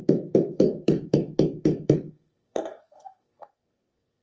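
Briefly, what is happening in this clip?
A hammer striking a 15/16-inch socket used as a driver, tapping a new ball bearing into a lawn mower wheel hub.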